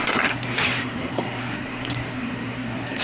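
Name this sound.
plastic bricks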